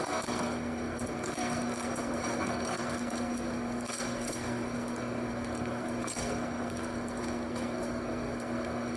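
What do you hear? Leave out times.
Knife sawing through the crisp crust of a freshly baked bread loaf: a dense run of crackles and crunches, over a low steady hum.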